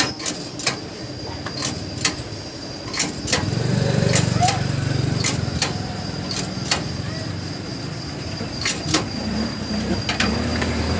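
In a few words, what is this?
gear shift lever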